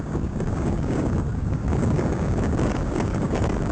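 Strong storm wind buffeting the microphone in a loud, continuous low rumble, over rough surf churning along the seawall.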